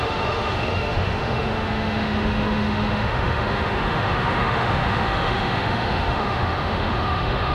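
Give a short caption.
Airbus A321neo jet engines at taxi power: a steady whine with several held tones over a rushing hiss.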